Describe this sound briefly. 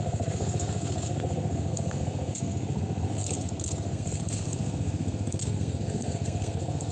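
A small engine running steadily in the background. Scattered light clicks and rustles come from a nylon cast net being handled on the grass.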